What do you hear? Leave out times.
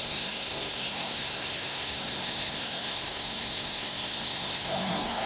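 ATC CNC router: a steady hiss from the machine throughout.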